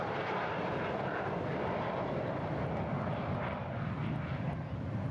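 Avro Vulcan XH558's four Rolls-Royce Olympus turbojets as the delta-wing bomber flies past and away, a loud, even jet rush. Its higher part dulls and the sound fades a little over the last couple of seconds as the aircraft recedes.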